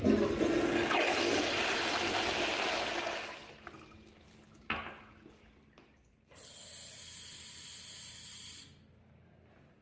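Commercial toilets with exposed flush valves flushing: a loud rush of water for about three seconds that tails off, a sharp burst a second later, then a steady hiss for about two seconds that cuts off abruptly.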